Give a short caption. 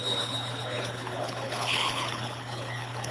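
Several small mechanical contraptions built from Lego, K'Nex and Meccano running together, heard as a steady low hum with irregular sharp clicks and knocks from their moving parts. A few short high-pitched tones come and go, with voices in the background.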